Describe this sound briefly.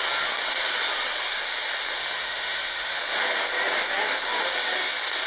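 Static hiss from the Tecsun GR-138 portable radio's speaker on the AM medium wave band.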